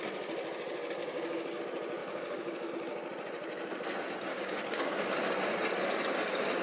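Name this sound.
paddy reaper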